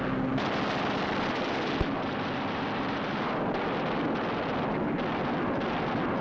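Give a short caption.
WWII fighter aircraft engines droning under rapid machine-gun fire, a dense roar that changes abruptly several times.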